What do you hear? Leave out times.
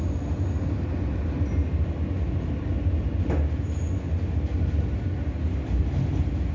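An R160A New York City subway car running at speed, heard from inside the car.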